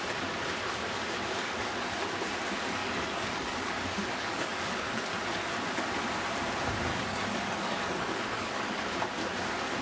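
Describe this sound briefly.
Fountain water jets splashing steadily into a shallow pool, a continuous rushing spatter.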